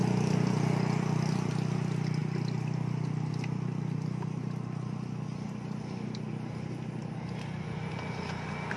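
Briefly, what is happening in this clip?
A steady low machine hum, fading slightly, under the wet squelching of fermented rice squeezed by hand through a plastic basket strainer.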